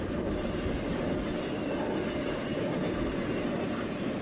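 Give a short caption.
BNSF intermodal freight train of double-stack container and trailer cars passing steadily, its steel wheels running on the rails.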